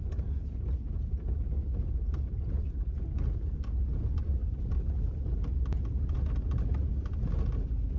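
Car driving along a rough dirt track, heard from inside the cabin: a steady low road-and-engine rumble with scattered clicks and knocks over the bumpy ground.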